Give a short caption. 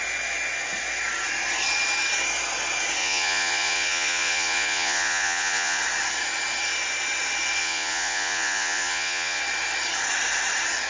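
Revlon hot-air styling brush, its brush head pulled off, used as a blow dryer: a steady rush of air with a faint high whine, swelling and dipping a little as it is swept back and forth to push and dry alcohol ink on the paper.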